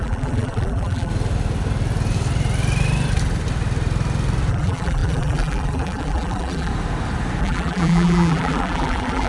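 Steady road traffic rumble, swelling and easing once about one and a half to three and a half seconds in as a vehicle passes.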